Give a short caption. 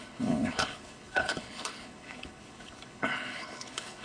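Scattered light clicks and knocks as a polymer pistol frame is handled and set down on bench-block pads, and tools are picked up from the mat.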